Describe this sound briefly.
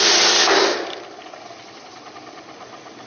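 Kärcher K2 electric pressure washer running in bursts as the trigger is pulled and released: a steady motor hum under the hiss of water jetting through a rotary surface-cleaner attachment.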